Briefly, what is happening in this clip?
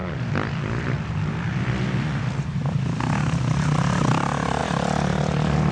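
Off-road racing motorcycles (enduro/motocross dirt bikes) running past on the course, their engines revving up and down.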